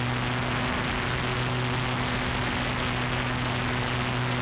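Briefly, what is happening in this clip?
Small aircraft's motor and propeller running at a constant speed, heard from on board: a steady hum with no change in pitch over a constant rushing noise.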